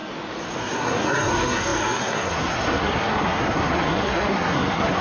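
Rushing noise of a passing vehicle that swells over the first second or so and then holds steady, with a faint high squeal in it for about a second and a half near the start.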